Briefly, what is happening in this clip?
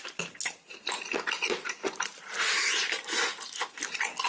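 Close-miked eating: wet chewing, slurping and lip smacking of pork-bone galbitang soup and its meat, a quick irregular run of sharp mouth clicks and wet splashy sounds.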